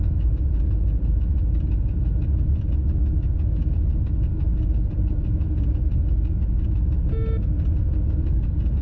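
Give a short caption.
Steady low rumble and hum inside a freight locomotive's cab.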